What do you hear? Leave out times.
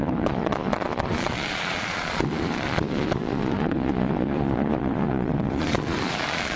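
Fireworks display: a rapid, continuous barrage of shell bursts and bangs over a constant rumble.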